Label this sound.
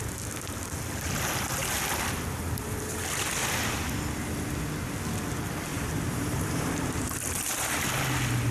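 sea waves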